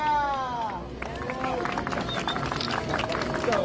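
Scattered hand clapping from a small crowd, with voices murmuring under it, starting about a second in after a man's voice trails off.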